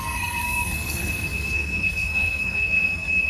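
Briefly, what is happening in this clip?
Freight train of covered hoppers and tank cars rolling past, a steady low rumble with the wheels squealing in high, drawn-out tones that come and go and shift in pitch.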